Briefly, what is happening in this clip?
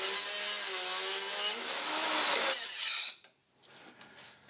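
Angle grinder with a thin cut-off disc cutting through rusty steel: a loud, steady motor whine over a harsh grinding hiss, the pitch sagging now and then as the disc bites.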